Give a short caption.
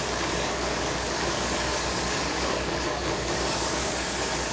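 Wood lathe running steadily, spinning a turned wooden cot leg while a coloured lacquer stick is pressed against the turning wood.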